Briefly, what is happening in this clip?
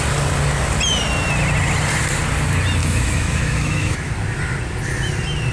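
Outdoor ambience.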